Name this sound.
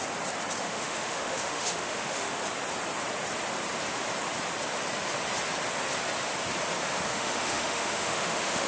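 river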